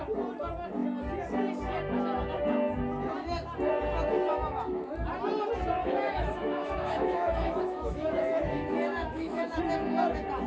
San Pedro La Laguna, Guatemala - Maximon